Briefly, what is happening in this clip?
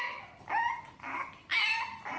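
Dogs whining and yipping in high, wavering calls.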